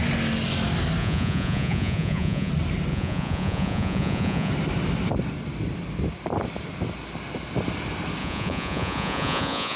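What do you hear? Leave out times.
Car driving: a steady engine and road rumble heard from inside the cabin.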